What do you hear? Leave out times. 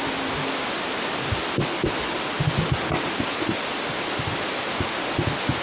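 Handling noise from a handheld wired microphone held against the body: scattered low thumps and knocks.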